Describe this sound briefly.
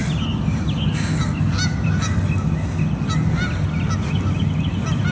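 Birds calling outdoors: short calls repeated many times, over a steady low rumble.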